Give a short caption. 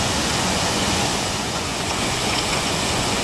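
Muddy floodwater rushing through a creek swollen to flood stage.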